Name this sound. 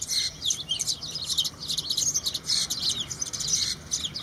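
sparrow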